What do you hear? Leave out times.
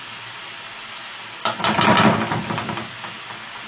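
Kitchen utensils on a frying pan of chopped onions in oil.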